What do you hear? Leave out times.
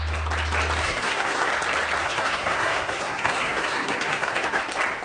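The last chord of an acoustic guitar rings on and dies away.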